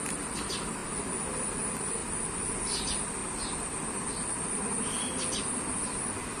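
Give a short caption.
Steady high-pitched drone of insects, with several short high chirps scattered through it.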